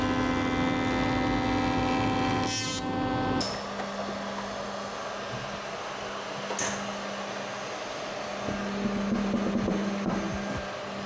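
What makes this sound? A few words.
woodworking machine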